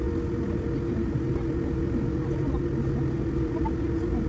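Airliner cabin noise inside a KLM Boeing 787-9 taxiing after landing: a steady low rumble from the GEnx engines at idle and the airframe rolling on the taxiway, with a constant hum.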